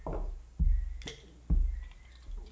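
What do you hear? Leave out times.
Glass bottles clunking and being set down on a wooden bar top, about half a dozen separate knocks, as a juice bottle is picked up and its stopper opened.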